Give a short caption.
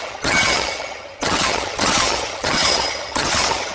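9mm pistol shots.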